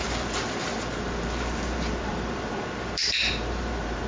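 A training clicker clicked about three seconds in: a sharp, loud double click, press and release, marking the puppy's behaviour for a food reward. A low steady hum runs under it.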